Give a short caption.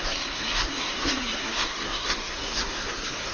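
River water running steadily, with many scattered light ticks through it.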